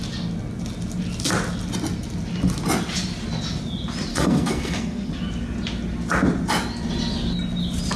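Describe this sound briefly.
Kitchen knife cutting garlic chives on a round wooden chopping block.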